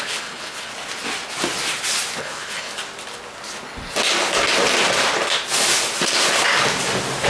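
A paper towel being handled and crumpled: soft rustling at first, then louder, busier crinkling from about three and a half seconds in.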